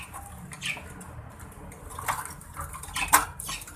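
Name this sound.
rooster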